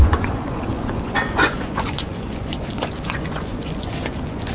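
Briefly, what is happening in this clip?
Dog eating raw meat.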